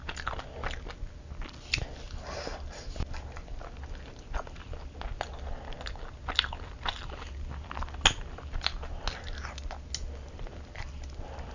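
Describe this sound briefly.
A person eating with her hands: chewing and biting food, with crunches and many sharp, irregular mouth clicks.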